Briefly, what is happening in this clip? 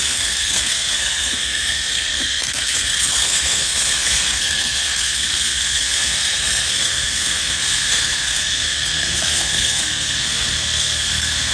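Steady drone of an insect chorus in the forest, two even high-pitched bands, over a low rumble.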